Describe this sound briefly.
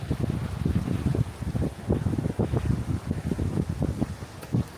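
Wind gusting across the microphone.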